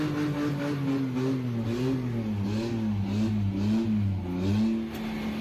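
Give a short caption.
Car engine revved again and again in quick rises and falls, heard through a home-made valved exhaust. The valve, a throttle body, is open, so the silencer is bypassed.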